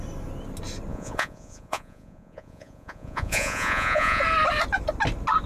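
Two sharp slaps about one and a half seconds in, then a man's loud, high-pitched laugh of disbelief breaking out about three and a half seconds in and going on in short sharp bursts.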